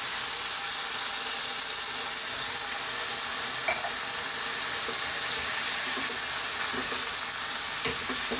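Stir-fried vegetables sizzling in a wok with vegetable stock just added, a steady hiss. A wooden spatula scrapes and knocks against the pan as it stirs, more busily in the second half.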